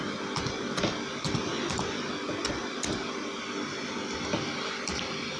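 Computer keyboard keys clicking as a word is typed: about a dozen light keystrokes at uneven spacing, with short pauses between them.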